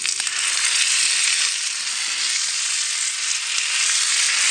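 Hamburg steak and vegetables sizzling steadily in a hot cast-iron skillet as demi-glace sauce is squeezed in from a pouch. The sizzle grows louder about half a second in.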